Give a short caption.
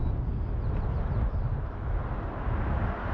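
Steady wind rumble on a bicycle-mounted microphone while riding along a highway shoulder.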